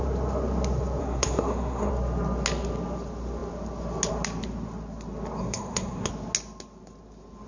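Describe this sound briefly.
About a dozen sharp snapping clicks at irregular intervals, a few of them in quick pairs, from hands striking or snapping during slow hand-exercise movements, over a low steady rumble.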